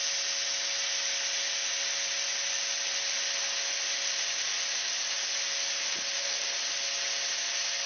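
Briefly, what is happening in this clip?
Two-head laser cutting machine cutting MDF board, with a steady hiss of compressed assist air blowing from the cutting heads.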